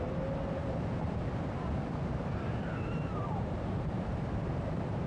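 Steady rush of a whitewater rapid churning over rock ledges, with a few faint distant calls heard over the water.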